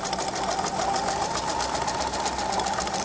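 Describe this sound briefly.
Husqvarna electric sewing machine running steadily, stitching a seam through pieced cotton quilt strips.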